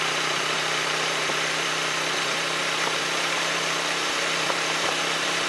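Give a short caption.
Motorcycle engine running while riding.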